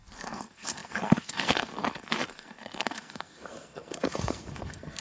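Irregular crunching and rustling close by: boots stepping on snow-covered ice and a winter jacket rubbing as the fish is handled.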